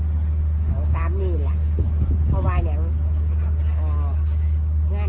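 A steady low rumble, like a running motor or engine, with short stretches of voices talking over it.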